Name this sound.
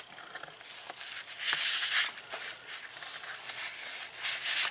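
paper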